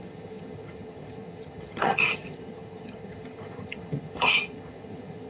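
Metal cutlery clinking twice against a porcelain plate while scooping crumbled cheese filling, the two clinks about two and a half seconds apart.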